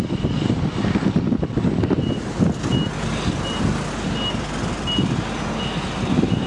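Vehicle reversing alarm sounding short high beeps, about three every two seconds, over heavy wind rumble on the microphone.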